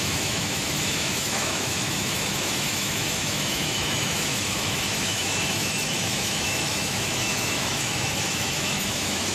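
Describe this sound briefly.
Dust extraction plant machinery running: a loud, steady, even rushing noise with faint high whines, unchanging throughout.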